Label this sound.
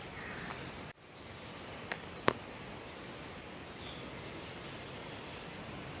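songbird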